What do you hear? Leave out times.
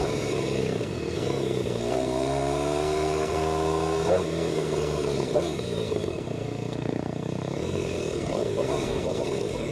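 Kawasaki KLX300R's single-cylinder four-stroke engine running under the rider. It pulls up through the revs with a pitch dip at each gear change and holds steady at cruising speed between.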